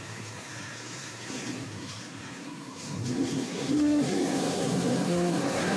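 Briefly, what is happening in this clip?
Honda K20 Type R four-cylinder engine in a Civic EK running on a chassis dyno.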